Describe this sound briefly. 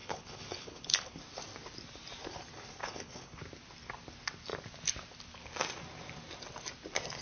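Close-miked chewing and biting of pepperoni and cheese pizza, a run of irregular mouth clicks and crust bites.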